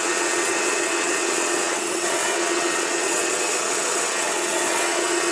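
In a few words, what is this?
motor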